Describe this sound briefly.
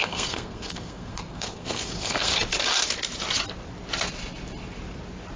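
A paper strip of glue dots crinkling and rustling in the hands while a dot is picked off it with tweezers, with light clicks.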